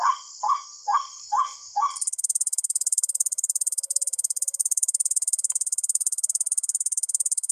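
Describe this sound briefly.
White-breasted waterhen calls played back through a small horn loudspeaker as a trapping lure.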